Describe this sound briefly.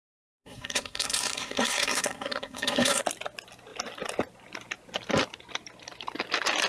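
Paper, cardboard and plastic packing of a live-fish shipping box being handled and pulled apart: crinkling, rustling and tearing in bursts.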